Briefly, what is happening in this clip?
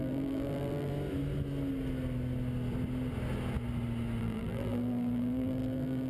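A BMW's engine heard from inside the cabin while lapping a race track under load.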